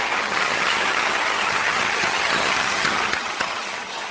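A large audience applauding, with many hands clapping together in a dense, even patter that thins out and dies away near the end.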